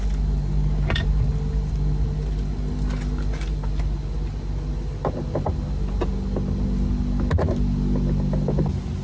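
A handful of small, sharp clicks and knocks as a screw is worked out of a glove-box bracket in a car's dashboard, the loudest about seven and a half seconds in. Under them runs a steady low hum.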